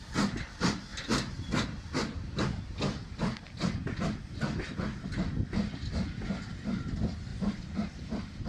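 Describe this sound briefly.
LMS Black 5 two-cylinder 4-6-0 steam locomotive pulling away.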